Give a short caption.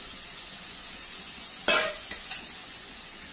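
Mutton pieces sizzling as they fry in hot oil and masala in an iron kadai, stirred with a metal spoon that scrapes and knocks against the pan now and then.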